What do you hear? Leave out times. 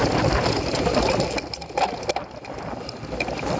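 Cyclocross bike ridden over bumpy grass and dirt: a rough rattle of tyres and drivetrain.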